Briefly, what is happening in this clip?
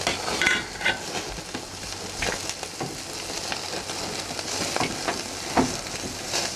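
Chunks of meat and a bone-in rib sizzling steadily on a barbecue grill's wire mesh over open flame, fat flaring up as it cooks. Scattered sharp pops and clicks.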